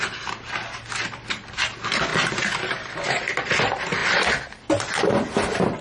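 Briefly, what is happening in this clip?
Cardboard packaging rustling and scraping, with scattered small clicks and knocks, as a toy is worked out of its box.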